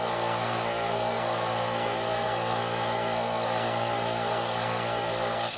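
Compressed air hissing steadily through an air chuck into a lawn tractor tire's new inner tube, inflating it, with an air compressor's motor running underneath. The hiss breaks off with a short burst near the end as the chuck comes off the valve.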